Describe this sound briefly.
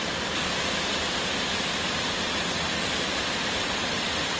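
Heavy rain pouring down steadily as a dense, even hiss that does not let up.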